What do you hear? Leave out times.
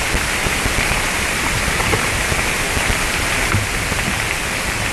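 Steady loud hiss of outdoor noise on the nest camera's microphone.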